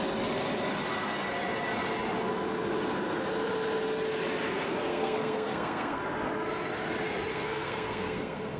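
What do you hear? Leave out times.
An electric-hauled Indian Railways express train pulling out of a station: a steady loud rumble of coaches rolling on the rails, with wheels squealing in steady ringing tones.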